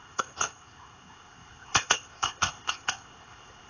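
Computer mouse clicking, short sharp clicks: two about half a second in, then a quick run of six between two and three seconds in, and one more at the very end.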